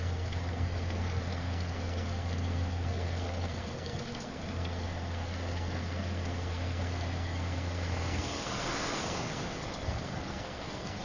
Soundscapes > Urban
Grimsby - 5am
I've always loved an audio vignette, ever since the early days of reel-to-reel. This is Grimsby, 5am, on any winter night. Enjoy. Rain, thunder, ship whistles, hooters, trains, cars, dogs, motor vehicles. compressors, and anything else you might find around a dock or port at 5am. 10 minutes +, nice clean recordings. Made from found PD samples, mixed and mastered using Cakewalk Sonar, a host of plugins, and Goldwave.
Stereo, Cityscape, Fx